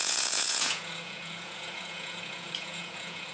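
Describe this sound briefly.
Welder laying short welds to fix nuts onto a steel plate: a loud crackling hiss in three bursts.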